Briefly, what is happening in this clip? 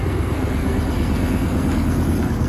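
Heavy diesel trucks and semi-trailer tractors passing along a road, engines running low with tyre noise.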